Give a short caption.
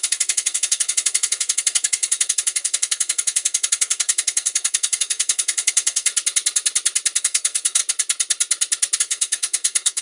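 Stuart 5A model steam engine running on compressed air, giving rapid, evenly spaced exhaust puffs at a steady speed.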